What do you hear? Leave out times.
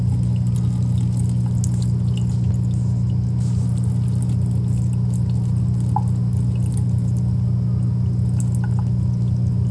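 A thin stream of water running from a bathroom faucet into the sink, with faint irregular splashing ticks as a cat laps at the stream.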